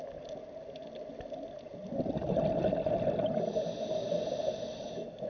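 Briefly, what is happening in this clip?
Scuba regulator breathing underwater.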